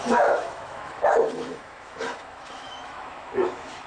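Dog barking, four barks about a second apart, the first two the loudest.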